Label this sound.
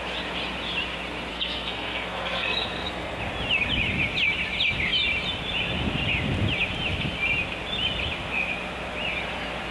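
heron chicks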